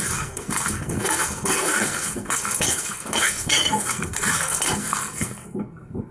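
Steel spoon scraping and stirring peanuts, lentils and sesame seeds dry-roasting in a metal pan, a quick run of scrapes and clinks that fades out about a second before the end.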